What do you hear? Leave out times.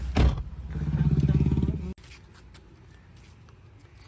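Moving car's cabin rumble from engine and road.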